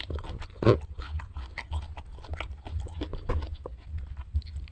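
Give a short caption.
Close-miked chewing and crunching of food eaten by hand, with sharp crunches of raw long beans and wet mouth clicks coming irregularly throughout.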